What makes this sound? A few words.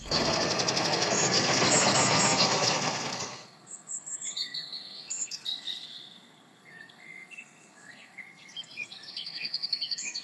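birds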